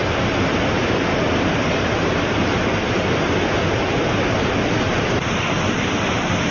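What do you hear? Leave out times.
Pressurised water jetting from a burst main water supply pipe: a loud, steady rush of spray.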